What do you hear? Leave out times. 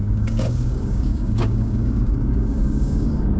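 Steady low rumble of a Toyota Crown Athlete's 3.5-litre V6 and road noise, heard inside the cabin while the car is driven, with a few faint clicks.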